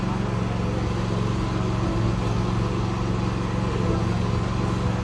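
Small petrol engine of a portable water pump running steadily at an even speed.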